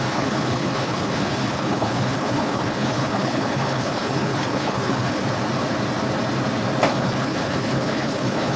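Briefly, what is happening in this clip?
Beef and green vegetables sizzling steadily in a frying pan while being stirred with a wooden spoon.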